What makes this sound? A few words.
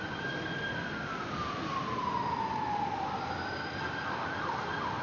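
siren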